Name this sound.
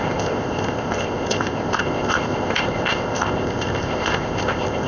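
chopsticks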